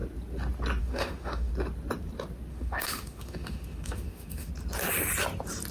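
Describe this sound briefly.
A person chewing and biting mouthfuls of butter chicken and rice eaten by hand, with many short, irregular mouth clicks and a few longer, wetter bursts.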